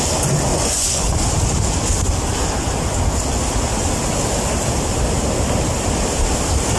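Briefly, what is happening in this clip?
A heavy sawn log section being tipped and shifted on soil.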